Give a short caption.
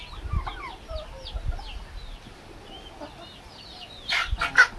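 Flock of chickens clucking and calling, many short calls overlapping throughout.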